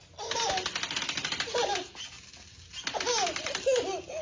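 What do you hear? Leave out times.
A baby laughing in repeated bursts of giggles and breathy laughs.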